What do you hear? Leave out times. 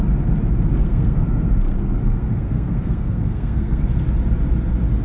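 Steady low rumble of a car on the move, heard from inside the cabin: engine, tyre and road noise, with a few brief faint clicks.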